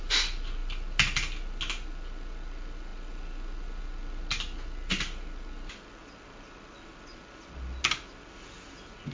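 Scattered single keystrokes on a red-backlit computer keyboard: a few clicks a second or more apart. Under them a steady low hum stops about six seconds in, and a dull low thump comes shortly before the last keystrokes.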